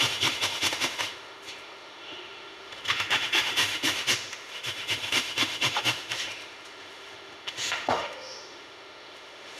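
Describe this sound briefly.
Garlic cloves being grated on a stainless-steel hand grater: bursts of rapid rasping strokes with short pauses between.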